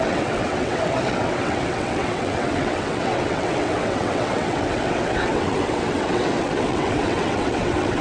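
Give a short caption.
Steady rushing of a large, muddy mountain river in spate, its water churning over rapids.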